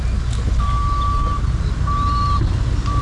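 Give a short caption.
A vehicle's reversing alarm beeping.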